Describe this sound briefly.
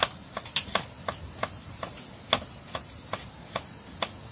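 Insects chirring in a steady, high-pitched chorus.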